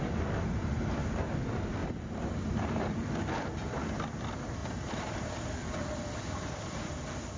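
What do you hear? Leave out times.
Railway cars rolling past at close range.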